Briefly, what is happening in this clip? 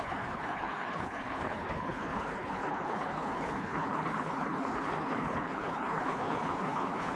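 Steady road noise of cars driving at speed on a highway, a hiss of tyres and rushing air.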